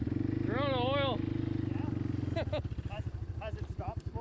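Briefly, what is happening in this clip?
All-terrain vehicle engines running steadily at trail-cruising speed.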